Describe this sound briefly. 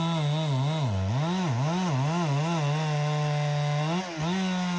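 Large professional two-stroke chainsaw running at high revs while cutting through wood, its pitch dipping and recovering again and again under load.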